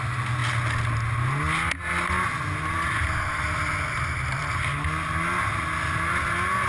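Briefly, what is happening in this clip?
Snowmobile engine running and revving, its pitch rising and falling with the throttle over a steady rushing hiss.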